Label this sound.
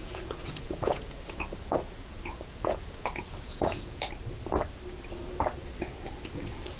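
drinking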